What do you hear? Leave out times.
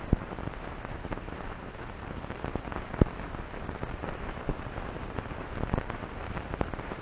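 Steady, dense crackle with frequent small clicks and pops, dull above the midrange.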